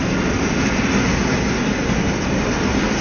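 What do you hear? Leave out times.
Container wagons of a long freight train rolling past steadily: a continuous rumble of steel wheels on rail.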